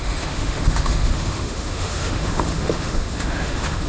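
Mountain bike tyres rolling over dry, crushed leaf litter on a dirt trail: a steady rustling crunch with the odd click, under a low wind rumble on the microphone.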